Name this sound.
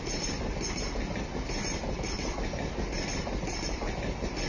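passenger train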